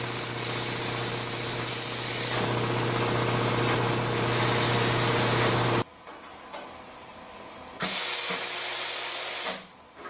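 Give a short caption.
Snap-on YA2225 plasma cutter with an Alpha 3A air torch cutting a steel pickup tailgate.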